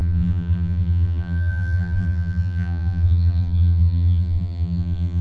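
Steady low rumble of car engines running, with no clear rise or fall in pitch.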